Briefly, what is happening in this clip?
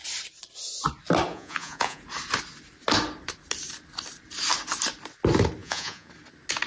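Unboxing handling noise: a scattered series of sharp taps and clicks as smartphones and packaging are picked up and set down on a table.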